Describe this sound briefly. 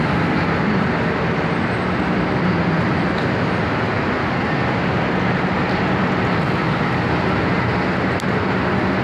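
City street traffic: a steady, dense wash of vehicle engines and road noise.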